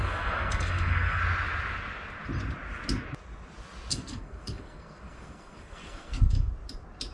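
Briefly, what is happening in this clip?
Light metallic clicks and taps of an Allen key working the small screws that fix a sport steering wheel to its hub on a VW T2 bus, with a few dull knocks.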